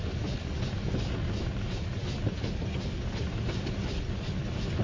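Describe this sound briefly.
Running noise of the 1910 Swedish SJ E2 steam locomotive heard from inside its cab under way, wheels running on the rails.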